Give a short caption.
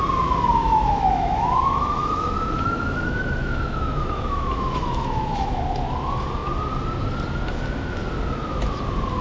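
A siren wailing.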